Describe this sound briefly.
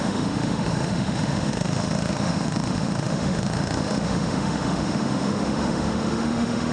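Racing go-kart engines running hard under way, heard from on board the kart in a close pack of karts: a loud, steady engine drone.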